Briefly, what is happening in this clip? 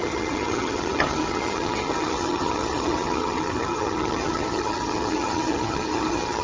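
Steady machine hum from a Polar 115 ED paper guillotine and its Knorr automatic down-loader running, with a faint steady tone over it. A few short clicks sound.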